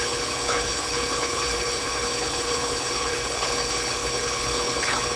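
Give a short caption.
Electric stand mixer running steadily at speed, whipping homemade marshmallow icing in its metal bowl; an even motor hum with steady tones that does not change.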